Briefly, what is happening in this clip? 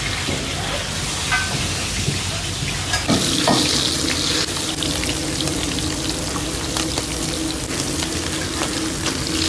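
Hilsa fish steaks sizzling as they fry in shallow oil on a large round metal griddle, with a few clicks of a metal spatula against the pan.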